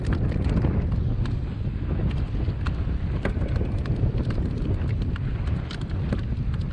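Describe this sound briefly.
Strong wind buffeting the microphone in a loud, steady rumble, with frequent sharp crackles of water splashing and spray hitting the kayak.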